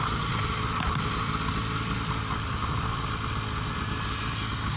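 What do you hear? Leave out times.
Ski-Doo snowmobile's two-stroke engine idling steadily.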